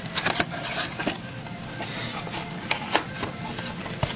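Cardboard packaging being handled: box flaps and a small carton rustling, scraping and clicking irregularly as hands rummage through a parts box, over a steady low hum.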